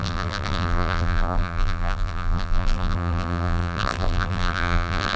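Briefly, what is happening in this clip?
A fishing boat running through rough, windy sea: a steady low rumble of engine and wind, with many scattered sharp ticks of spray hitting the camera.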